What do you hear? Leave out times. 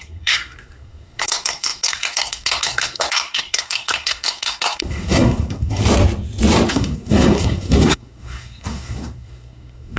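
Eggs cracked into a ceramic bowl with a few taps.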